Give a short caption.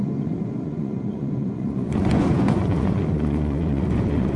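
Inside the cabin of a Boeing 747-8 landing: a steady rumble of engines and airflow.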